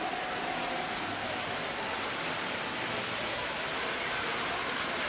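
A steady rushing noise, like running water or air, with a faint distant voice.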